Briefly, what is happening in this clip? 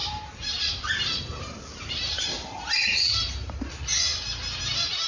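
A mixed aviary of small cage birds (finches, canaries, cockatiels) chirping and calling over one another, with frequent louder sharp calls and short whistled notes cutting through the chatter. A low rumble runs underneath.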